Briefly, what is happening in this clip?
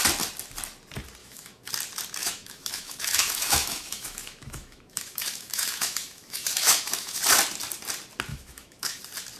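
Foil trading-card pack wrappers crinkling and tearing open in the hands, in a run of irregular rustling surges.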